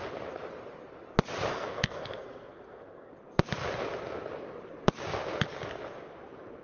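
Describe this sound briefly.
Aerial firework shells bursting in a display.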